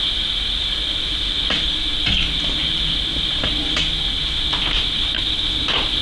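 Watercolour brush (a Lucy Goose brush) dabbing paint onto paper, making a series of about seven short, soft taps and scratches. A steady high-pitched whine sits under them.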